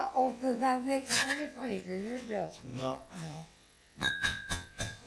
Rue du Général de Gaulle, Drusenheim, France - Mamama cooking Spretz Bredele
Mamama cooking Spretz Bredele (german christmas butter cookies) with her grand son, she teaches him how to do.
She died 4 days later, transmission has been done, and she's gone.